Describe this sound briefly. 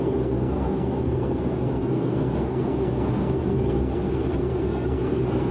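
De Havilland Canada Dash 8 Q400 taxiing, heard inside the cabin: its Pratt & Whitney Canada PW150A turboprop engines and propellers at low taxi power, a steady drone with several steady low tones.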